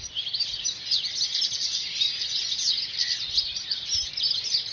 Loudly sparkling sparrows in early spring.